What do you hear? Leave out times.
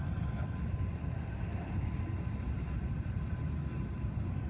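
Freight train rolling past: a steady low rumble of wheels on rail with a faint, steady high-pitched squeal over it.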